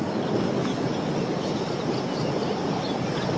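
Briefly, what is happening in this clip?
Steady outdoor savanna ambience: an even hiss, with a few faint high chirps.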